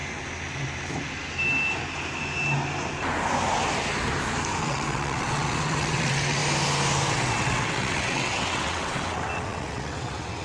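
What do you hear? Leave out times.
Heavy construction machinery and trucks running with a steady low engine drone, with a backup alarm beeping in short groups from time to time.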